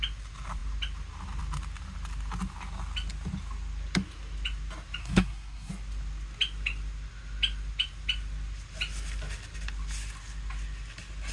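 Small clicks, taps and light scratches from a painting being handled on a clipboard, with two sharper knocks about four and a half and nearly five and a half seconds in, over a steady low hum.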